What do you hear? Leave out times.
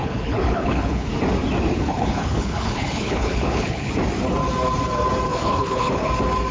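Electric commuter train running in over the station's points and crossings, its wheels clattering loudly.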